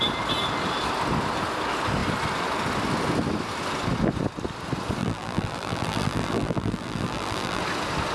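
Diesel engines of a skid-steer loader and a wheel loader running steadily while they move soil, with scattered knocks.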